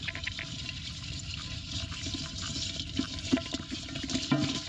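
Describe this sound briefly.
Freshly caught live fish thrashing and splashing in a shallow basin of water.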